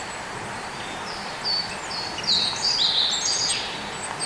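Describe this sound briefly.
A small songbird singing faintly.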